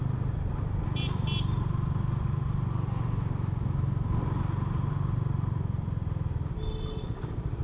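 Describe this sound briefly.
Yamaha MT-15's 155 cc single-cylinder engine running steadily under way.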